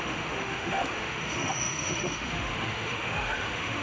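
Tour buses running and manoeuvring in a parking lot, a steady heavy noise with voices of people in the background. A thin high whistle-like tone sounds for about a second midway.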